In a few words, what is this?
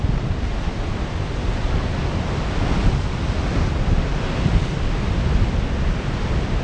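ocean surf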